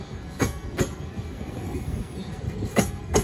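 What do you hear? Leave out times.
A South Western Railway Siemens Desiro electric multiple unit passes at moderate speed. Its wheels click in pairs over the rail joints, one click for each axle of a bogie, under a low steady hum from the train.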